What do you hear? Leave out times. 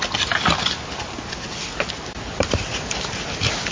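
Cut bamboo pieces being handled and fitted together.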